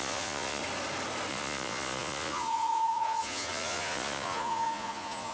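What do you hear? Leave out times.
Diesel engine of a 6x6 trial truck labouring at low speed, its pitch rising and falling as it crawls over large rocks.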